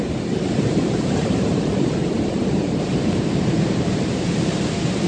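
Big waves surging and breaking on a rocky shore in a steady wash, with wind rumbling on the microphone.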